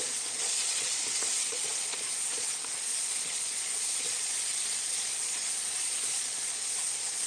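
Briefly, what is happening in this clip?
Shallots, onions and mutton pieces sizzling steadily as they fry in a pan, with the scrape and knock of a wooden spatula stirring them.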